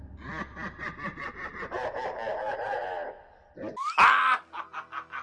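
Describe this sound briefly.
Someone laughing in long runs of quick ha-ha pulses, with a short break.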